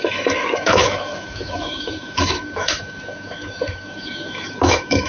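Wooden spatula stirring a stew in a stainless steel pot: soft scraping clicks at first, then a few sharper knocks of the wood against the pot, the loudest near the end.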